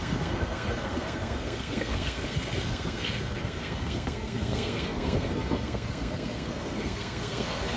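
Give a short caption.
A train on the move, heard from an open carriage window: the Class 52 'Western' diesel-hydraulic locomotive's twin Maybach engines working ahead under heavy wind buffeting on the microphone, with the rumble of the train running along the track.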